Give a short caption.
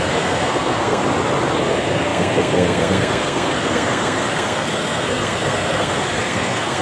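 River rapids rushing over boulders: a steady, even rush of water.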